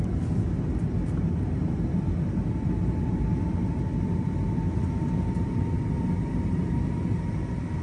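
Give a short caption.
Cabin noise of an Airbus A321neo with Pratt & Whitney PW1100G geared turbofans at takeoff thrust, heard from inside the cabin as the jet lifts off and climbs out: a steady low rumble of engines and airflow. The uploader takes it to be full TOGA thrust.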